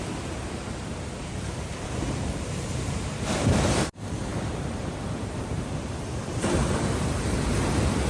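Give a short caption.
Heavy king-tide surf: large waves breaking and washing ashore in a continuous rush that swells and ebbs, with wind buffeting the microphone.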